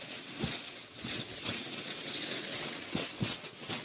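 Plastic packaging rustling and crinkling as wrapped clothing packets are handled, with several soft knocks as they are moved and set down.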